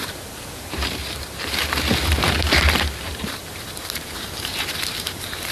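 Dry birch bark and shredded bark tinder being torn apart and crumpled by hand: a soft, irregular rustling crackle, busiest in the middle, with a few sharp crackles later on.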